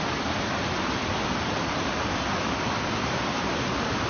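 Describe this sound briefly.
Mountain river rushing over rocks in whitewater rapids: a steady, even rushing of water that does not change.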